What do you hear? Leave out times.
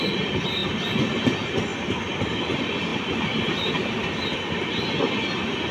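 Passenger train coaches running past at speed: a steady rush of steel wheels on the rails, with a few sharp knocks and a thin high ringing above it.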